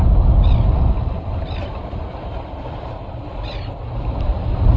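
Low, uneven rumble of a boat running at sea, easing off in the middle and building again near the end, with a few short high chirps over it.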